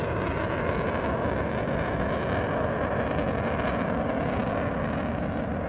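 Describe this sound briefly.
Fighter jet flying past.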